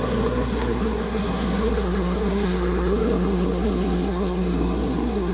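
Casabrews 20-bar espresso machine's vibration pump humming steadily while pulling a double shot of espresso; it starts abruptly.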